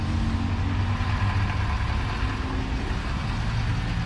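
Ford F-450's 6.7-litre Power Stroke diesel V8 idling steadily, a constant low hum with a steady hiss above it.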